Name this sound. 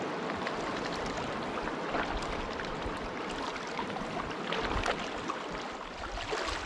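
kayak paddling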